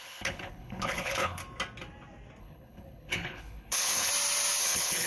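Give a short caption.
Electric angle grinder with an abrasive disc grinding the steel edge of a shovel blade: a steady hiss of the disc on metal over a high motor whine.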